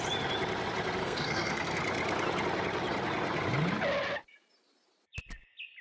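Tractor engine running steadily, then cutting off suddenly about four seconds in. A few sharp clicks and a brief high tone follow in the quiet.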